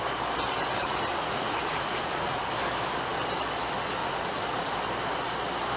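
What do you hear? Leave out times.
Gas burner hissing steadily under a stainless steel pot of heating water, with light high crackling that comes and goes.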